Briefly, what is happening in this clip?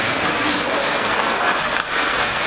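Ice hockey game in a rink: a steady din of voices and play with a few sharp knocks of sticks and puck.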